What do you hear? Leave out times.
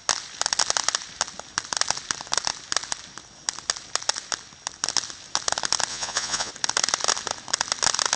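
Ground fountain fireworks spraying, with dense fast crackling for most of the time.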